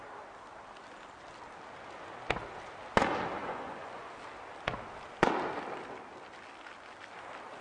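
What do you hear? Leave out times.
Aerial firework shells bursting one after another.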